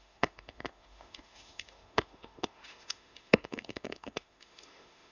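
A stylus clicking and tapping on a tablet screen during handwriting: a run of sharp, separate clicks, loudest about three and a half seconds in and coming thickest between about three and four and a half seconds in.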